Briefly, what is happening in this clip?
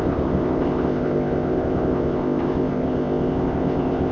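A 1964 Budd R-32 subway train arriving at the station.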